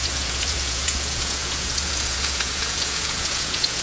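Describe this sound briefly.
Flour-and-Parmesan-dredged chicken breast pieces sizzling in oil and bacon grease on a Blackstone flat-top griddle, a steady crackling hiss with a low hum underneath.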